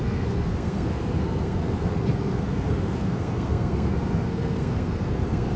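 Steady low rumble of vehicle noise that starts abruptly and holds at an even level throughout, with a few faint ticks in it.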